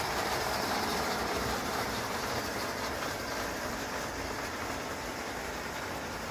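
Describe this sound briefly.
Bing gauge 1 electric tinplate toy steam locomotive running with its coaches on tinplate track: a steady whir of the electric motor and gears with the wheels clattering on the rails.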